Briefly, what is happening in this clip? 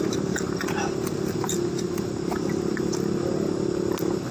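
Scattered small clicks and rustles of a fine nylon gill net as a caught fish is worked free of the mesh by hand.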